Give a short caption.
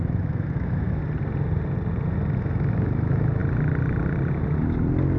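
Motorcycle engine running on the move through town traffic.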